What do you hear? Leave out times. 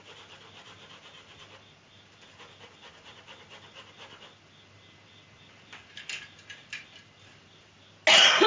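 Graphite pencil hatching on drawing paper.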